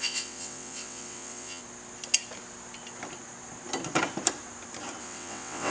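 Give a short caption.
Scattered, irregular light metal clicks and taps as a metal license plate mount is handled and fitted back onto a motorcycle's rear fender.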